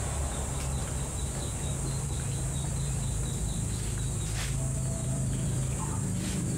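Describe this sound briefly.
Background ambience.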